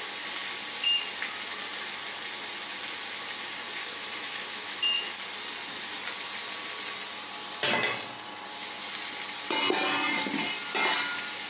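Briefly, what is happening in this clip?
Marinated meat sizzling in a hot cast-iron grill pan.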